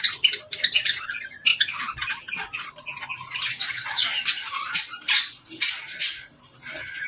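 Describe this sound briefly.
A flock of budgerigars chattering all at once.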